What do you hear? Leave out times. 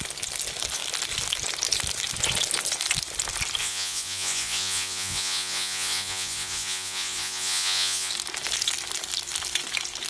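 Battered taranome tempura deep-frying in a pot of hot oil: a steady, dense crackle and sizzle.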